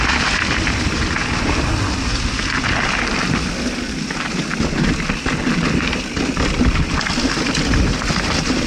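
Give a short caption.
Mountain bike riding fast downhill on a singletrack trail: the tyres make a continuous crackle over dirt and stones, and the bike gives frequent sharp knocks and rattles.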